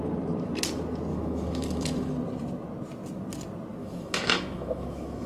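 Rods being taken out of set hair: a few short, crisp clicks and rustles, the loudest about four and a half seconds in.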